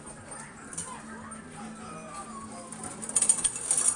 Soundscapes > Indoors
Seaside Penny Arcade Atmos
Field recording of the interior of a seaside end-of-the-pier slot machine amusement arcade.
ambience, amusements, arcade, atmos, field-recording, game, games, penny-pusher, pier, seaside, slot-machines